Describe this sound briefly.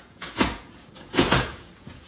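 A boxed bicycle's cardboard packaging being pulled open and handled.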